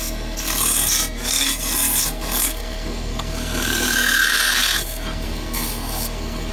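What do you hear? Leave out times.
Wood lathe running with a steady motor whine while a hand-held hollowing tool cuts the inside of a spinning wooden vessel. The cutting gives irregular bursts of scraping and hissing as the tool bites in and eases off.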